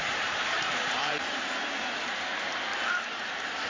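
Stadium crowd noise: a steady din of many voices during a play.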